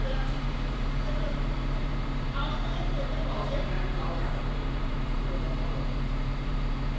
嘉義客運北港站, Beigang Township - Old bus terminal
Old bus terminal, traffic sound
Binaural recordings, Sony PCM D100+ Soundman OKM II
Yunlin County, Taiwan